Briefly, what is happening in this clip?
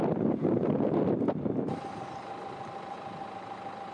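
A motor vehicle engine running steadily.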